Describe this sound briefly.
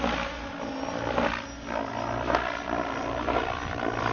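Electric Diabolo RC helicopter with Radix 710 main blades at about 1800 rpm headspeed, flying aerobatics: rotor-blade whoosh and motor whine rising and falling in pitch, again and again, as it swoops back and forth.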